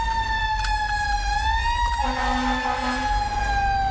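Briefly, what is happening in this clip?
Siren of a 2010 Pierce Velocity fire engine responding to a call, heard from inside the cab.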